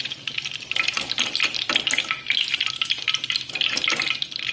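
Eggplant pieces deep-frying in hot oil: a steady sizzle full of small crackling pops.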